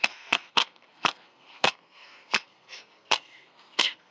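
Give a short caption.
Boxing gloves landing in quick, irregular flurries of sharp slaps: punches and counters smacking against gloves during sparring, often two or three in rapid succession.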